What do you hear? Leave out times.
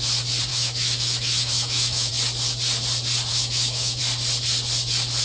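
Hand-sanding a painted drywall wall with a sanding block: a steady run of quick, even back-and-forth scratching strokes.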